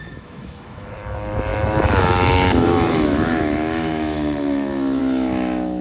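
Sport motorcycle engine passing by. It grows loud about two seconds in, its pitch dips as it goes past, and it holds a lower, steadier note as it rides off.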